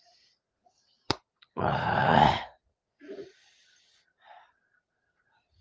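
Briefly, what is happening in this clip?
A man breathing hard from the burn of a spicy Jolo chip.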